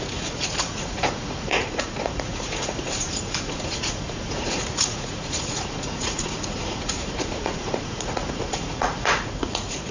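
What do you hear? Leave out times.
Fingernails picking and scratching at paper security-seal stickers on a cardboard box, peeling and tearing them off in short rasps, with scattered sharp clicks and taps against the cardboard.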